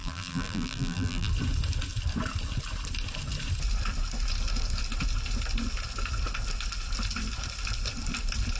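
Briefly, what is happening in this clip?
Underwater ambience picked up by a diving camera: a steady low rumble and hiss of water.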